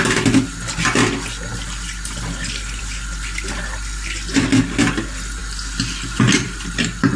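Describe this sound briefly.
Kitchen tap running steadily into a stainless steel sink while a bunch of radishes is rinsed under it by hand.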